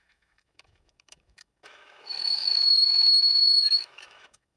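A 31/64-inch twist drill in a milling machine cutting into a metal plate, starting about two seconds in: a steady cutting noise with a high, steady whistling squeal on top for about two seconds, then it stops. A few small clicks come before and after it.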